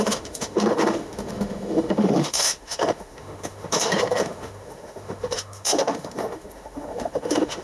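T20 Torx screwdriver backing out the screws of a De'Longhi coffee machine's plastic back cover, giving irregular scratchy clicks and scrapes with short pauses between them.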